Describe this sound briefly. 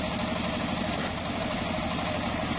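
Engine-driven circular sawmill running steadily, its large blade spinning and ripping through a log of johar (kassod) hardwood.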